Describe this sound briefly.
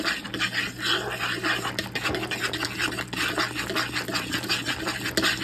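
A utensil stirring thick, simmering gravy in a metal pot, with quick repeated scraping and clinking strokes against the pan.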